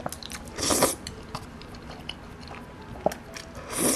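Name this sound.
noodle slurping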